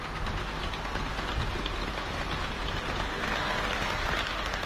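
HO-scale model diesel railcars (KiHa 40 / KiHa 58 series) rolling along the track: a steady rattle with many small ticks from the wheels over the rail joints, growing louder about three and a half seconds in as a train approaches.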